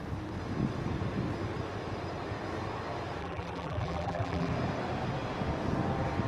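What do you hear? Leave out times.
Beechcraft T-6 Texan II turboprops, with Pratt & Whitney PT6A engines, running at takeoff power, heard as a steady, uneven low rumble.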